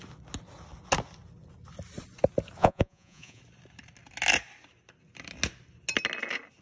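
Scraping and rustling close to the microphone, broken by a handful of sharp knocks and clicks, most of them between about a half and two and a half seconds in, with short rustles after that.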